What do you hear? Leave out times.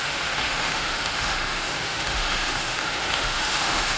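Tofu and ham in a thick gochujang sauce bubbling and sizzling steadily in a pan over high heat, with a spatula stirring through them in the later part.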